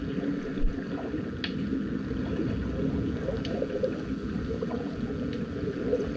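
Muffled water sloshing, with a few faint clicks and a dull thump about half a second in.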